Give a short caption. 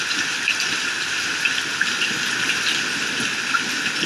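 Heavy rain falling steadily and running off a roof edge: a constant hiss with sharp single drops and splashes sounding at irregular moments throughout.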